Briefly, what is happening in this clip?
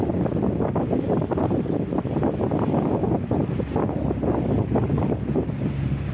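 A boat's engine hums steadily at low speed.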